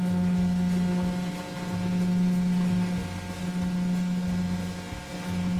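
Electric vibrating filter screen of a soy milk production line running, a steady machine hum with a deeper throb that cuts in and out every second or so as freshly ground soy milk is sieved.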